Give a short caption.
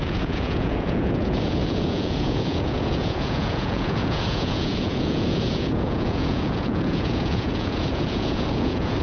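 Loud, steady rush of freefall wind buffeting the microphone.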